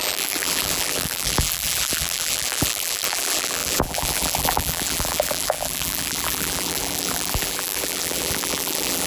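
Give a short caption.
Steady heavy rain falling on forest foliage, with scattered sharp drop hits.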